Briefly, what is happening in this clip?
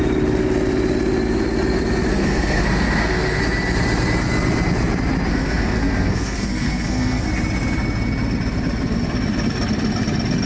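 CP 1400-class English Electric diesel locomotive pulling away under power.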